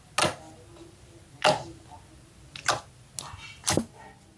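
Pink slime being pressed and stretched, giving a series of sharp popping clicks, about one every second and a quarter, described as super loud.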